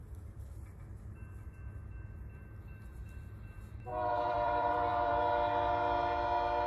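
BNSF freight locomotive's air horn sounds one long chord of about three seconds, starting abruptly about halfway through and cutting off near the end, over a steady low rumble.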